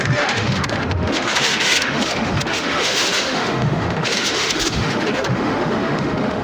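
Wind rushing over a phone's microphone on a moving motorcycle, with the bike's running noise underneath. A steady, loud rushing that swells in gusts a few times.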